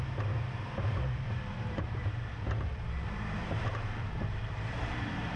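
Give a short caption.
Kubota compact tractor's diesel engine running steadily under way, heard close up from the seat, with frequent short rattles and knocks throughout.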